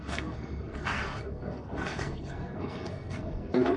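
Footsteps and rustling on a dirt path, a short noisy scuff about once a second, then a sharp knock near the end as a plastic bucket is taken up.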